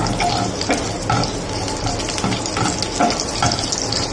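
Mustard, sesame and cumin seeds crackling and sizzling in hot oil in a wok (kadhai) while a spatula stirs and scrapes the pan. Scattered sharp pops sound over a steady sizzle: the seeds are spluttering, the sign that the tempering oil is hot enough.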